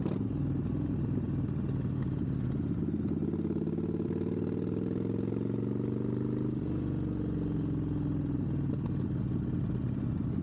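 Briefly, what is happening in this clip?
Harley-Davidson Sportster 1200 air-cooled V-twin running under way at low speed.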